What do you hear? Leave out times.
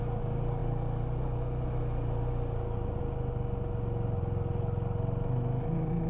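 Motorcycle engine running steadily while riding at road speed, with road and wind noise, heard from an action camera mounted on the bike or helmet.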